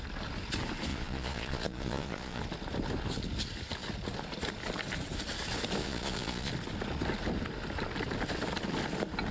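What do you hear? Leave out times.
Wind rushing over the microphone while a mountain bike rides rough singletrack, with many small rattles and knocks from the bike over rocky ground.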